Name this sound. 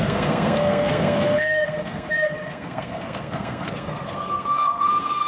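steam whistle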